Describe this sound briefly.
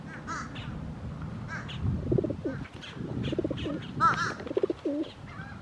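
Birds calling at close range.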